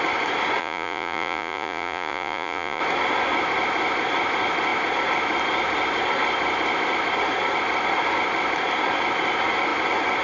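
Steady, even hum and hiss of background noise with a few faint constant tones, like a fan or small motor running, with no change throughout.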